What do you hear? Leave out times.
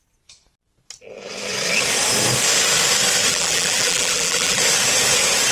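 Bosch drill press running and drilling into a black micarta knife-handle block.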